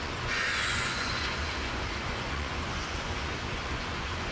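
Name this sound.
breathing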